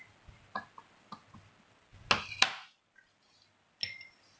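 Glass rod clinking against laboratory glassware and a dish: a few light taps and clinks, a couple ringing briefly, with two louder knocks about two seconds in.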